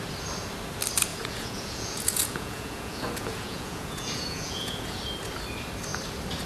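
Kitchen scissors snipping a coriander root into pieces: a few short, sharp snips, the clearest about one and two seconds in, with fainter ones after.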